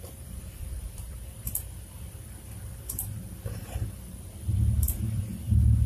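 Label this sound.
clicks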